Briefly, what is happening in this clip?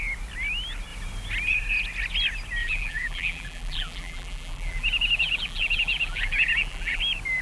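Several small birds chirping and twittering without a break, in quick overlapping bursts of high notes, over a faint steady low hum.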